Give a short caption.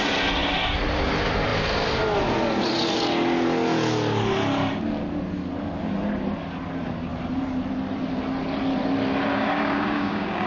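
Racing utes' engines going by on the circuit.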